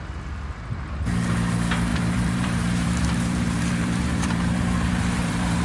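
A motor running steadily, a constant droning hum that begins suddenly about one and a half seconds in, after a quieter stretch of rumbling noise.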